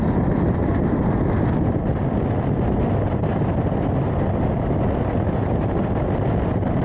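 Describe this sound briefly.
Caterham Seven's engine driven hard at racing speed, heard from an onboard camera in the open cockpit, with the engine note rising and falling under heavy wind and road noise.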